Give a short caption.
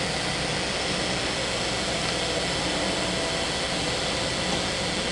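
Hurricane wind and heavy rain.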